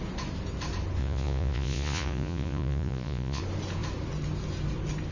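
Pen and paper being handled on a desk during signing: scattered light ticks and a brief rustle a little over one and a half seconds in, over a steady low hum.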